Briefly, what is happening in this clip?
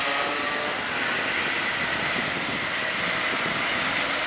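A pack of racing karts' two-stroke engines buzzing and revving together on the circuit, a dense steady drone with engine notes rising and falling in pitch.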